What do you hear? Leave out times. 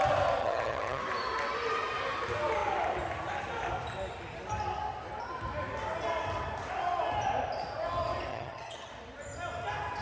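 Basketball dribbled on a hardwood gym floor, with spectators' voices and shouts echoing in a large hall.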